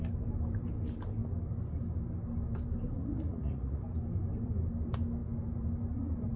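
Scattered small clicks from a plastic dinosaur action figure's ratchet joints as it is handled and posed, with sharper single clicks at the start and about five seconds in, over a steady low hum.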